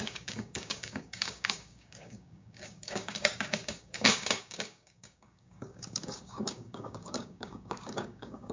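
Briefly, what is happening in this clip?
A puppy eating from a plastic automatic pet feeder: rapid, irregular crunching and clicking of food and of teeth against the plastic tray.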